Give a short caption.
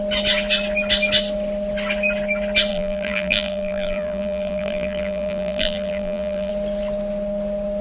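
A steady low electrical hum with a higher steady tone above it, over which birds chirp.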